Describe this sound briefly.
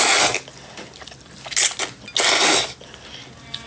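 Close-miked eating.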